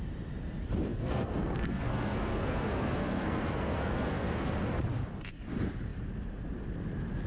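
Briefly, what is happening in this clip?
Heavy wind rushing over the microphone of a camera in flight, with a steady high-pitched whine that wavers slightly in pitch.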